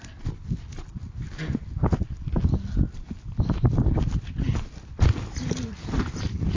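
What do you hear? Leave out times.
Wind buffeting and handling noise on a phone microphone carried while cycling: an uneven low rumble with scattered knocks and rattles.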